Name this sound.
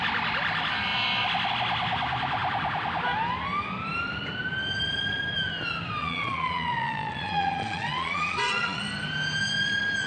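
siren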